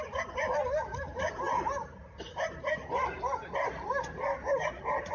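A dog yipping and whining in a rapid string of short, high cries that rise and fall in pitch, loud and close to the microphone.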